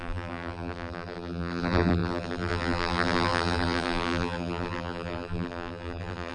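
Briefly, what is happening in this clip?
Ocean surf breaking against a rock ledge.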